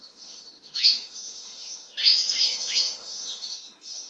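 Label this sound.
birds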